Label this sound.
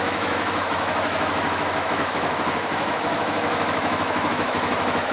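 motorcycle engine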